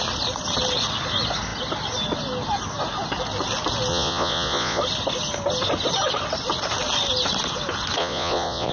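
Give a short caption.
Bantam chickens clucking softly while they peck and tear at a pile of freshly pulled grass.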